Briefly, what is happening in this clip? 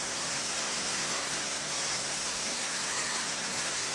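Water gushing from a burst pipe in the ceiling and pouring down onto standing water on the floor: a steady, loud, hissing rush.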